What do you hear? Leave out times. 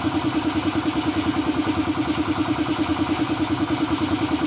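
A small engine idling steadily.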